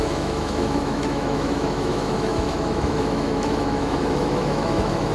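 Mashed kidney beans simmering in a nonstick pan on an induction cooktop, over a steady hum, with a few light knocks of a wooden spatula as they are stirred.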